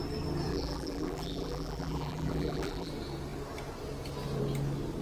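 Outdoor ambience: faint bird chirps over a low, steady hum, with a few light clicks in the second half.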